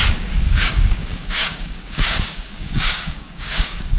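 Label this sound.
rice straw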